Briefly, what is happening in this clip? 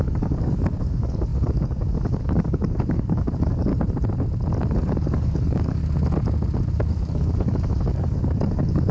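Steady wind rushing over the microphone of a moving road vehicle, with a constant low drone of engine and road noise underneath.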